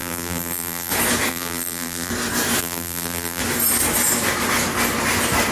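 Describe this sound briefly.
Dogs making small breathing and whining sounds while resting, over a steady low hum.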